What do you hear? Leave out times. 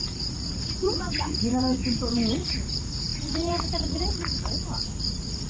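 A steady, high-pitched chorus of insects chirring, with faint voices talking now and then.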